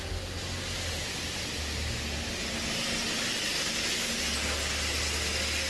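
Car's front wheel turned by hand on a lift, with a rushing, scraping sound as it rotates, louder from about halfway through. It is typical of the brake lining lightly rubbing as the wheel turns. A low steady hum runs underneath.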